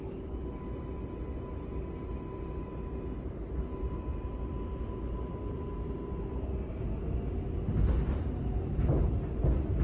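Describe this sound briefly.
New York 7 train's R188 subway car heard from inside, running through the tunnel and picking up speed: a steady rumble of wheels and motors that grows louder.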